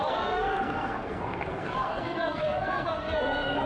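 Several voices shouting and calling out over one another during a taekwondo bout, with a loud high-pitched call right at the start.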